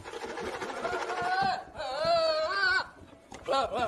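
A young goat bleating: three long, quavering bleats, the second and third louder than the first.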